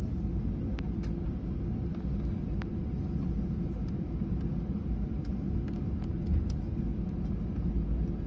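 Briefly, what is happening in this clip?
Steady low rumble of a Boeing 737's cabin noise while it rolls on the ground after landing: the engines and wheels heard through the fuselage, with a few faint clicks from cabin fittings.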